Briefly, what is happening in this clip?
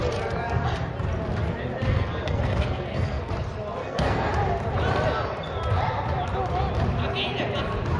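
A basketball bouncing on a wooden gym floor during play, with players' voices calling out over it.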